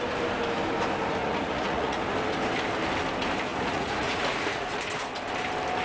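Leyland Lynx single-deck bus driving along at speed, heard from the cab: steady engine and road noise with a faint whine that slowly falls in pitch, and rattling and clattering from the bodywork and fittings that is busiest in the middle.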